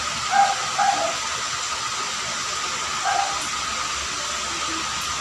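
A few short animal calls, two close together about half a second in and one more past the middle, over a steady hiss with a faint steady tone.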